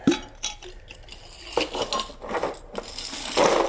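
Loose metal screws and bolts clinking in a glass mason jar, a few separate clinks, then a long clattering rush as they are poured out of the jar from about three and a half seconds in.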